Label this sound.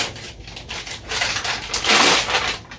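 food pouch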